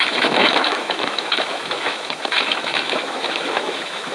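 Water splashing and slapping along the hull of a sailboat under way, an irregular crackling patter that is strongest in the first second or so.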